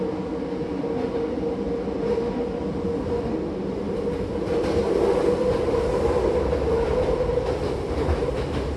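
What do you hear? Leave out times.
Hankyu Imazu Line electric train running between stations, heard from inside the carriage by the doors.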